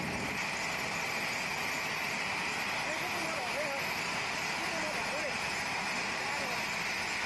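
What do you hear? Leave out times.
AW189 helicopter running on the ground, its twin turboshaft engines whining and main rotor turning with a loud, steady rush.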